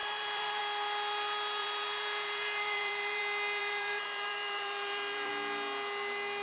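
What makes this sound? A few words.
orbital sander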